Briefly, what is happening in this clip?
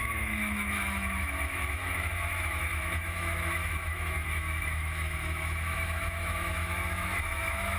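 Motorcycle engine heard from a tank-mounted onboard camera, its note rising and falling with the throttle.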